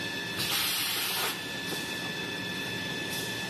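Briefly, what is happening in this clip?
Toilet paper production line machinery running steadily with a constant high whine.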